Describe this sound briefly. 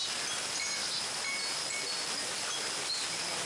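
Songbirds calling, led by a northern cardinal.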